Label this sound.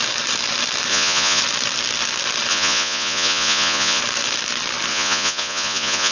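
welding arc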